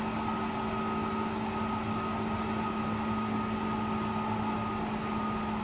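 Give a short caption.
JR 201 series electric commuter train running at steady speed between stations, heard from inside the car: a steady rumble of wheels on rail, with a constant low hum and a higher held whine from the running gear.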